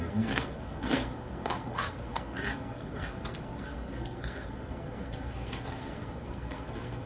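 Close-miked chewing of crunchy fried food, with irregular crisp crunches throughout and a short hummed "mm" at the start.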